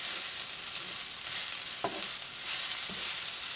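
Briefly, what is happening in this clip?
Green onion, garlic and ground beef sizzling as they stir-fry in oil in a nonstick frying pan, with a wooden spatula stirring and scraping and giving short clicks.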